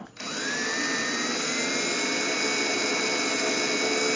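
Cordless drill starting up about half a second in and running steadily as it bores into the head of a steel pop rivet, its motor whine rising briefly and then holding steady. The drilling is slow going because the rivet's mandrel is still in its center.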